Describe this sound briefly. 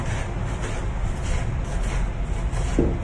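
Kitchen knife chopping an onion on a wooden cutting board.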